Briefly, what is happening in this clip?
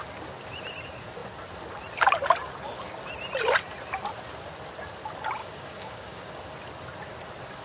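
Cast net being hauled out of the river, with faint dripping and splashing of water.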